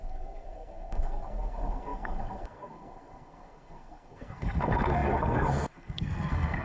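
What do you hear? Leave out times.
Underwater scuba breathing.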